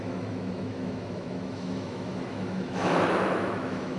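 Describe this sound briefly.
Steady machine hum with a few fixed low tones.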